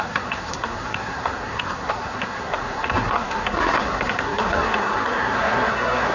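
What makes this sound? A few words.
turn signal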